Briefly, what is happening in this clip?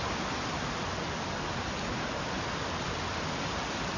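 Steady, loud rush of water from a mountain valley stream running high in heavy rain.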